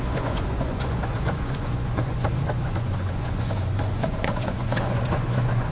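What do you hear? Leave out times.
Longboard wheels rolling over pavement with a steady rumble, and sharp clicks as the wheels run over the joints between concrete sidewalk slabs.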